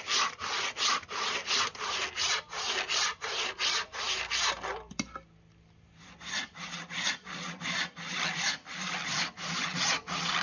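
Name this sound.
hand saw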